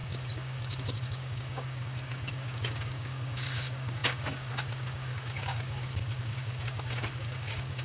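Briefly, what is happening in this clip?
Small scattered metal clicks and brief scrapes as a hobby-knife blade works at an iPhone camera module's metal bracket and the module is fitted into a small metal holder, over a steady low hum.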